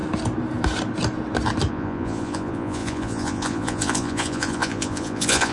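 1991-92 NBA Hoops basketball cards being handled and flipped through by hand: a run of small clicks and rustles of card stock, busier and louder in the last couple of seconds.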